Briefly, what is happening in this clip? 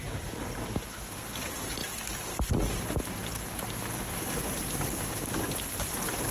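Rain falling steadily, an even hiss of drops that slowly grows louder.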